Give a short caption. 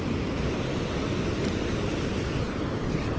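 Steady rush of fast-flowing river water, with wind buffeting the microphone.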